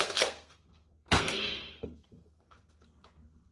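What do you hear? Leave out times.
Loud plastic clacks from a Nerf M41-A pulse rifle's mechanism being worked by hand, about eight sharp strokes, some in quick pairs, with fainter clicks between.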